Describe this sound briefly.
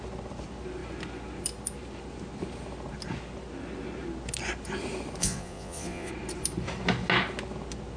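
A small screwdriver and the plastic-and-metal parts of a Hornby APT-P power car bogie being handled and pried apart: scattered sharp clicks and taps at uneven intervals.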